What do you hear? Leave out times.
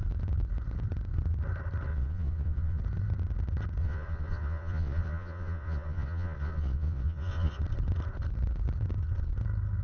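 Soviet M-62 sidecar motorcycle's flat-twin engine running under way on the road.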